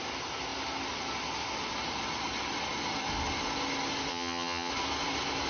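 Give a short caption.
Homemade band sawmill running steadily as its blade saws lengthwise through a large log.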